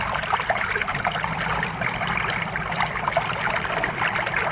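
Steady faint hiss of background noise with light, irregular crackling; no distinct event stands out.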